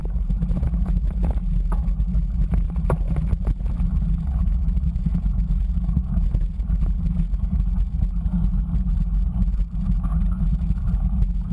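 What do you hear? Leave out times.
Muffled low rumble of wind and road vibration on an action camera riding on a mountain bike rolling along a wet gravel-and-dirt road, with scattered clicks and knocks from the bike rattling over the stones.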